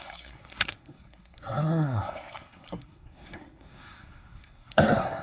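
A hooked bass splashing at the surface as it is reeled in to the boat, with a sharp click about a second in, a short voiced exclamation about two seconds in, and a louder burst of splashing near the end.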